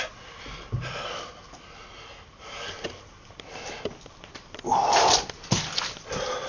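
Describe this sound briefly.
A man breathing heavily, out of breath from climbing.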